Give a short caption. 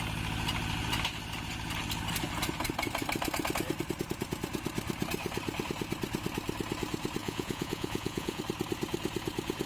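A steady engine hum.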